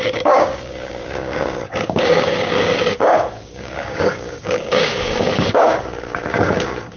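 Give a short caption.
Wolf hybrid growling and snarling with teeth bared.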